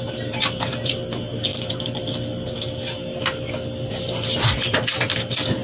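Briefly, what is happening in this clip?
Cooked crab being cracked and picked apart by hand, with irregular shell clicks and crunches and chewing between them.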